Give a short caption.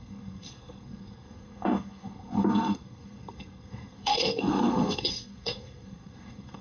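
A spoon clinking against a jar of tikka masala sauce as sauce is scooped out. The clinks are short and ringing and come in a few scattered groups, with a couple of duller knocks between them.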